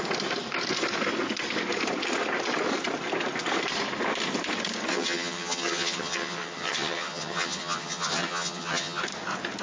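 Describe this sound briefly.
A dog jumping at, biting and hanging from a rubber inner tube hung on a rope.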